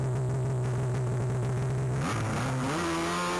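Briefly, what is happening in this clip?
Two-stroke snowmobile engine running loud and steady.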